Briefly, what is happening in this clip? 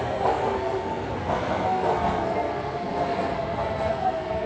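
Subway train running through the station: a loud, steady rumble with a whining tone over it.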